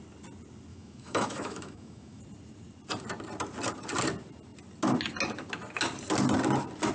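Small wooden pieces clicking and clattering as they are handled, in several short bursts of knocks and rustle.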